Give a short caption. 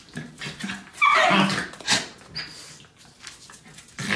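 Australian Terriers barking and vocalizing in short separate bouts, about half a dozen.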